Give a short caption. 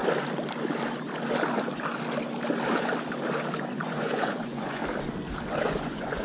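Shallow seawater lapping and sloshing right against the microphone in an uneven, continuous splashy wash.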